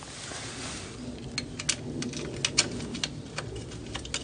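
Scattered light clicks and clinks of small metal parts and tools being handled while a part is fitted to a moped, with a louder click near the end.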